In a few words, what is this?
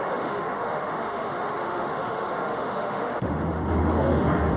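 machine drone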